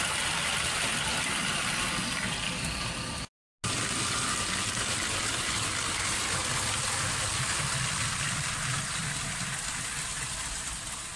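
LEGO train running on plastic LEGO track: a steady rushing rattle of the wheels and motor. It breaks off for a moment of silence about three and a half seconds in.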